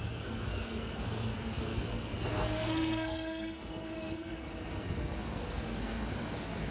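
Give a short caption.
SEPTA Silverliner IV electric commuter train rolling past at close range with a steady rumble of wheels on rail.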